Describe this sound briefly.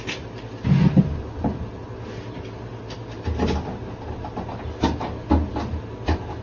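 Metal electrical conduit and its fittings being handled and fitted at the wall.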